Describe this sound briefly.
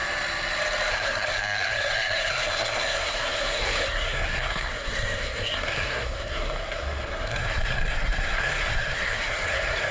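Spit-roast rotisserie mechanism turning a whole lamb: a steady mechanical whirring with a wavering whine and light ratchet-like ticking.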